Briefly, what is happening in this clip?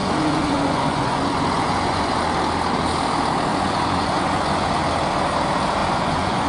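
Chiltern Railways Class 165 diesel multiple unit drawing into the station: a steady mix of diesel engine and wheel-on-rail noise as the carriages roll past.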